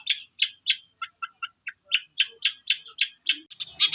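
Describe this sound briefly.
Long-tailed shrike (cendet) calling.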